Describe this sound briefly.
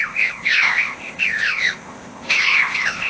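A flock of birds calling.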